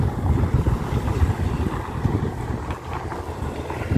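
Wind buffeting the microphone of a handheld phone, an uneven low rumble.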